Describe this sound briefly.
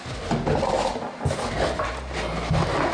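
Flaps of a large cardboard shipping box being pulled open and handled, with cardboard scraping and rubbing and a few knocks.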